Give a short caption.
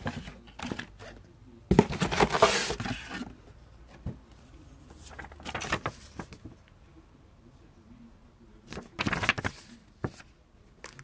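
Packaging being handled during an unboxing: a cardboard box, a soft case and paper inserts rustling and crinkling in about six bursts, with sharp taps and clicks between.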